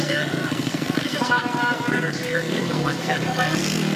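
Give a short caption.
Several 110cc auto-clutch youth dirt bikes racing, their engines revving up and down at different pitches.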